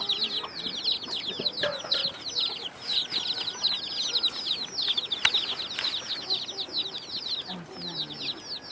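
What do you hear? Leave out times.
Many small birds chirping without a break: a dense stream of quick, high, falling chirps.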